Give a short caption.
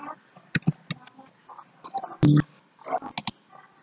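Scattered sharp clicks and short knocks.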